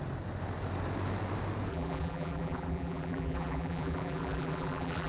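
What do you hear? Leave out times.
Honda CRF125's single-cylinder four-stroke engine pulling away.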